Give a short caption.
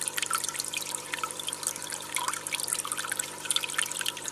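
Water trickling and dripping in a busy patter of small splashes, over a faint steady hum.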